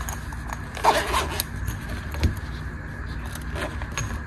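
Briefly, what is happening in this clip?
Zipper on a Viperade VE10 EDC pouch being run in a few short pulls, with the fabric pouch rubbing and scraping as it is handled.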